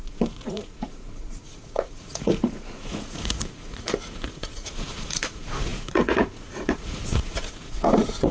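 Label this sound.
sponge brush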